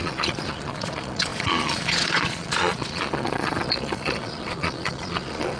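A person chewing a mouthful of pastrami burger close to the microphone, with many irregular mouth clicks and smacks.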